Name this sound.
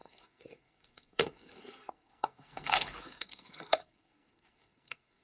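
pouring water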